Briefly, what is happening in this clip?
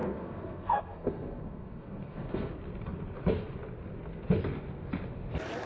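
Skateboard wheels rolling on smooth concrete with a steady rumble, broken by several sharp clacks of the board.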